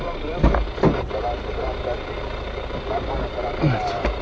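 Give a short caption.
Low, steady rumble of a car heard from inside its cabin as it creeps slowly forward.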